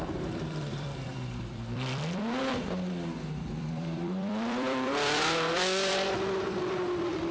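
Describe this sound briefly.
Ferrari 458 Italia's V8 engine, fitted with what the filmer takes for a non-stock exhaust, revving and accelerating in short pulls.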